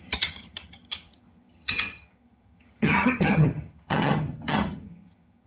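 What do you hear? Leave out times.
Metal-on-metal clicks and clanks of hand tools and steel drawbar parts on a Fadal CNC spindle being worked loose. There are a few light clicks first.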